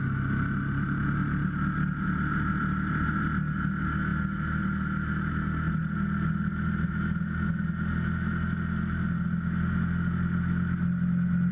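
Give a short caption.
KTM 125 Duke's single-cylinder four-stroke engine running steadily under way at a near-constant pitch, with a steady higher whine above the engine note.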